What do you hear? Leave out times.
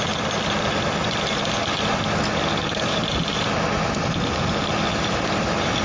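Engine-driven machinery running steadily, with a constant hum under dense mechanical noise.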